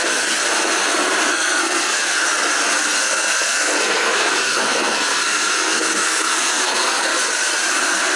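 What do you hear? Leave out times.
Hornby OO gauge BR Standard Class 7MT Britannia model locomotive running round a test track: a steady whir of its small electric motor and gearing with its wheels on the rails, swelling and fading a little as it goes round. It runs freely after repair of its motor and re-securing of the drive cog to the motor shaft.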